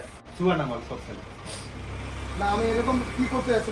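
Low engine rumble of a passing vehicle, building from about a second in, under a man's speech.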